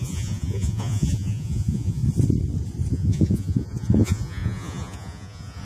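Footsteps and phone handling: irregular low thuds as the camera moves, fading toward the end.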